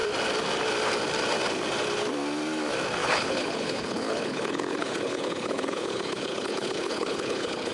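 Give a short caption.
KTM two-stroke enduro motorcycle engine running under throttle on a dirt trail, heard from a helmet camera.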